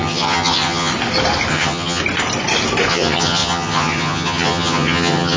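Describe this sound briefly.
Coconut water running from a freshly pierced young coconut through a steel spout into a plastic cup, a steady trickle with small splashes and drips.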